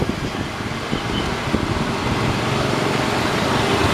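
Motorcycles and other road traffic running steadily past, with wind noise on the microphone.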